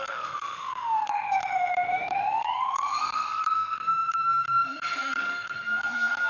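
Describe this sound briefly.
A siren wailing.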